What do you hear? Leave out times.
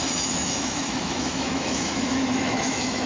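Double-stack intermodal freight train's cars passing close by: a loud, steady rumble and rush of steel wheels on rail, with a few brief clanks.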